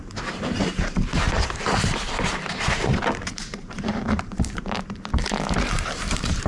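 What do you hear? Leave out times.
Crinkling and rustling of something being handled, with many quick crackles.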